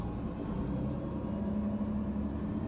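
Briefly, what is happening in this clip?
2015 Gillig Low Floor transit bus's Cummins ISL9 diesel engine idling steadily while the bus stands still, with faint high whines rising and falling above the engine hum.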